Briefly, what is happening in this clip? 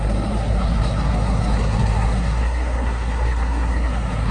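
Massey Ferguson 185 tractor's diesel engine running steadily under load as it works through a flooded paddy field.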